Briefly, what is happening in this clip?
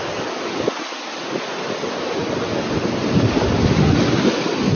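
Sea surf breaking and washing against the boulders of a rock seawall, with wind rumbling on the microphone.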